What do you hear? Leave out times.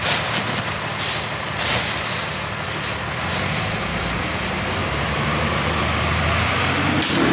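Garbage trucks working curbside carts: an automated side-loader's hydraulic arm lifting and dumping a cart with clattering thumps, diesel engines revving to drive the hydraulics, and sharp air-brake hisses.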